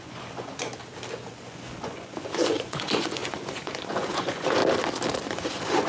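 Crossbody purse handled close to the microphone: rustling and crinkling of the bag and strap, with a few sharp clicks of its zipper and brass hardware, starting about two seconds in.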